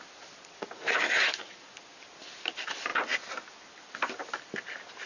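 Paper instruction booklet being handled: pages rustling and a hand rubbing over the paper in several short bursts, the loudest about half a second in.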